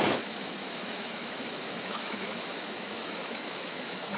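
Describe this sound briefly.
Stream water flowing and trickling.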